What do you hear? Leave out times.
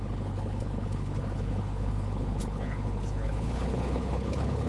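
Single-engine light aircraft's piston engine and propeller heard from inside the cockpit, running steadily.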